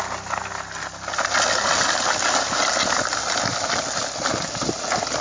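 Crunching and scraping of a bullock team's hooves and a wooden ladder harrow dragged over dry, cloddy field soil: an irregular run of crackly clicks under a steady hiss.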